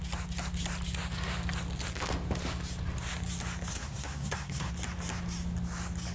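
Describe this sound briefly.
Hand trigger spray bottle squirting water in quick repeated hissing spurts onto a strip of Hydrotrim L-trim, wetting its water-activated adhesive. A steady low hum runs underneath.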